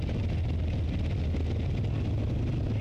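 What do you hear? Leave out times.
Side-by-side UTV and ATV engines running at low revs, a loud, steady low drone.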